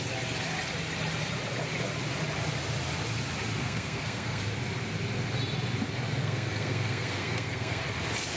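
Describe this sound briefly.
Oil sizzling around a whole snakehead fish frying in a wok.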